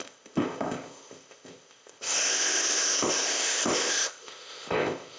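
Cordless drill running steadily for about two seconds at a constant speed, drilling through a part-drilled hole in a workbench top through a drill guide. A few light knocks of the guide being placed come before it, and a single low thump follows as it stops.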